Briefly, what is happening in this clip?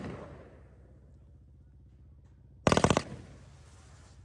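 Standout 27-shot consumer firework cake firing.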